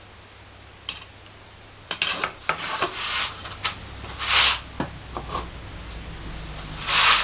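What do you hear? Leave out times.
Spoon spreading tomato sauce over pizza dough in a round metal pizza pan.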